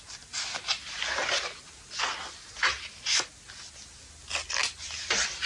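Glossy magazine pages of a handmade junk journal being handled and turned: a run of soft paper rustles and crinkles, with a sharper crackle about two and a half seconds in.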